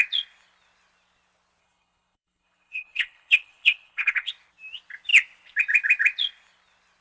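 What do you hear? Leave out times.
Bird chirping.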